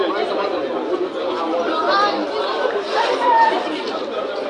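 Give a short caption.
Indistinct chatter of several people talking and calling out at once around a football pitch.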